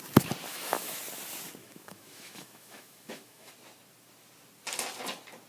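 Handling noise from a phone camera: a few sharp knocks and a brief rubbing hiss in the first two seconds as it is moved and set down, then faint scattered ticks and a short rustle about five seconds in.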